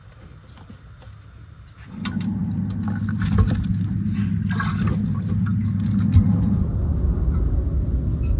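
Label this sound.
pouring water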